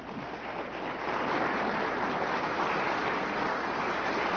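Audience applauding, swelling over the first second and a half into steady, sustained clapping.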